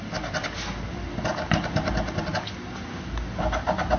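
A coin scraping the silver latex coating off a paper scratch-off lottery card: quiet, quick, repeated scratching strokes.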